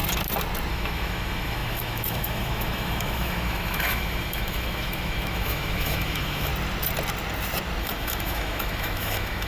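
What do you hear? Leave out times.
Clicks, small clinks and rustling from wires being handled and pushed into a plastic terminal block in a refrigeration unit's control box.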